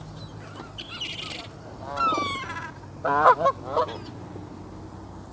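Canada geese honking: one drawn-out call with a falling pitch about halfway in, then three loud honks in quick succession.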